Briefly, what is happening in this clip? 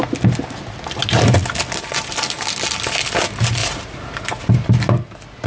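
Plastic shrink-wrap on a phone's retail box being picked at and torn off by hand.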